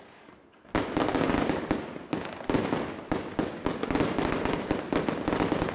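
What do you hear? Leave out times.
Fireworks display.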